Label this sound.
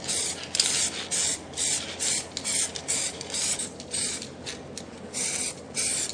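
spray paint can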